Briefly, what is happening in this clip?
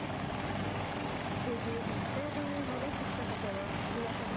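A formation of several military helicopters hovering together, attack and light observation types among them. Their rotors and turbines make a continuous, steady drone with a low throb.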